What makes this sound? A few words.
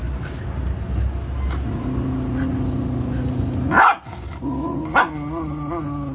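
puppy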